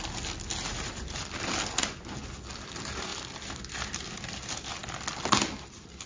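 Plastic courier mailer and its packing tape crinkling and crackling as fingers pick and pull at it to get it open, with one sharp, louder crackle about five and a half seconds in.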